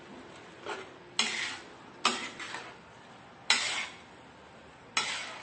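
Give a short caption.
Spatula scraping and knocking against a wok as stir-fried noodles are tossed. There are about eight separate strokes, each a sharp scrape that trails off quickly.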